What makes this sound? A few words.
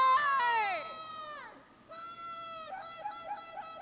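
curlers shouting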